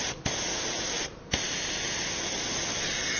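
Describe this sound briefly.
Badger Krome double-action airbrush with an ultra-fine 0.2 setup, spraying water on compressed air as a test after repair: a steady high hiss. The hiss cuts off briefly about a dozen times as the trigger is released and pressed again. Its working hiss shows the rebuilt air valve is passing air.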